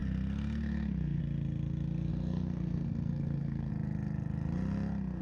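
ATV engine running under load while pushing through deep clay mud. Its revs climb about half a second in, drop back a moment later, then rise again near the end.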